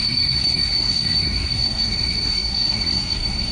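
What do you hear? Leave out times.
SU42 diesel locomotive hauling a passenger coach into the station.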